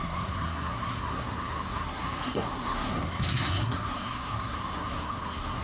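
Aquarium air pumps and filters running, with a steady low hum and a constant high whine. A brief rushing noise comes about three seconds in.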